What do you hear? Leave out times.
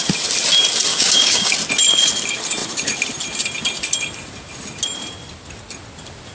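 Two Kangal dogs scuffling and running through dry grass.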